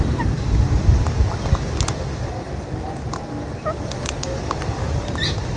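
Alexandrine and Indian ringneck parrots making small chirps and a few sharp clicks, with one short squawk near the end.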